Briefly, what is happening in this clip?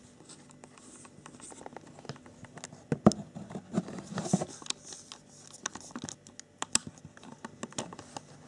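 Clear plastic bags holding RC model kit parts crinkling and rustling as they are handled, with scattered sharp clicks and knocks.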